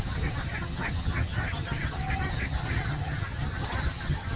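Outdoor ambience: wind rumbling on the microphone, a steady high insect buzz, and scattered short chirps.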